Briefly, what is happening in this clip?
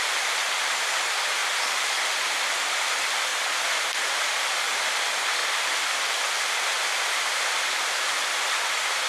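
Steady rush of a waterfall pouring into a pool, an even unbroken hiss of falling water.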